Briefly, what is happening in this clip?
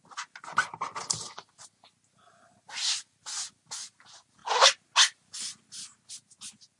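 Damp cloth wiping over plastic silkscreen transfers on a cutting mat to clean chalk ink off them.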